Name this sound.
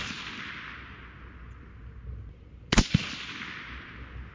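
rifle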